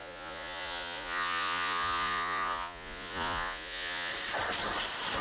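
Kärcher Puzzi 8/1 C spray-extraction cleaner running, its suction drawing air hard through the upholstery nozzle on a fabric seat. The rushing air grows higher and louder from about one to two and a half seconds in, then changes a few times as the nozzle is moved.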